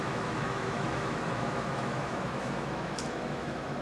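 Steady hiss of a running room air conditioner, with one faint short tick about three seconds in.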